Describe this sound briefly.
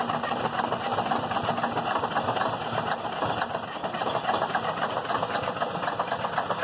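1977 Peterbilt 359's diesel engine running steadily, just revived after sitting for 18 years.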